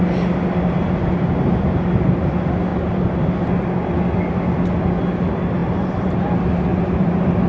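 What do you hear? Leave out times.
Steady low mechanical drone with a constant hum, the machinery of a large warship heard from the pier.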